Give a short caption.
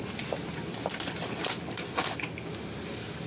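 Plastic snack bag crinkling in short, irregular crackles as it is handled and puffs are taken out of it.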